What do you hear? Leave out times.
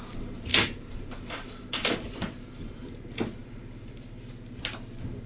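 Irregular knocks, clicks and rustles of a person moving about a room.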